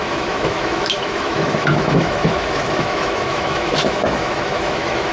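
Onions and macaroni sizzling in a cast-iron Dutch oven over a gas burner: a steady hiss with a handful of sharp pops and clicks.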